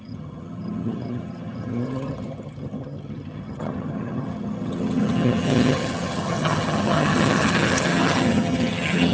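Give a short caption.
VW Golf II 1.9 TDI rally car's four-cylinder turbodiesel accelerating hard through the gears, its engine note rising and dropping at each shift and getting louder as it comes past.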